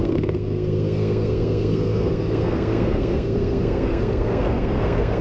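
Small motor scooter's engine running at a steady cruising speed, heard from the rider's seat with road and wind noise.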